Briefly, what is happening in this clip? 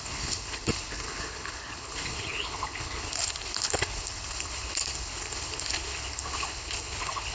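Scattered light scratches and clicks of a cat's claws on tree bark as it climbs.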